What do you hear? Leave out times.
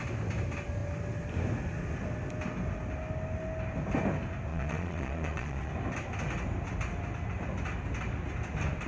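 Nankai 8300 series electric train running along the line, wheels clacking over rail joints.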